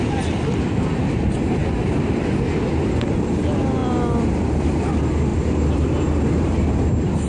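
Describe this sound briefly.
Wind rushing over the phone's microphone on the deck of a moving boat, over a dense low rumble.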